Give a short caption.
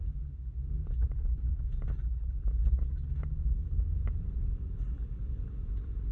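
Toyota Land Cruiser 120 rally car's engine and drivetrain heard from inside the cabin, driven hard over a rough dirt track: a deep rumble whose pitch rises and falls with the throttle.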